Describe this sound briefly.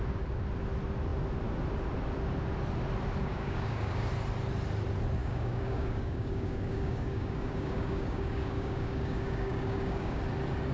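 Car driving in city traffic.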